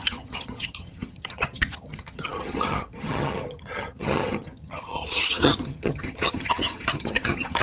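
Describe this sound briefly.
Close-miked eating sounds.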